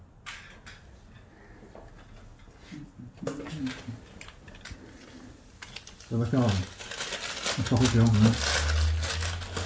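Clear plastic masking sheet crinkling and rustling as it is handled, quiet at first and growing louder and denser over the last few seconds.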